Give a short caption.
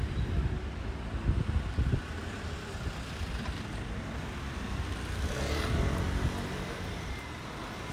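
City street traffic.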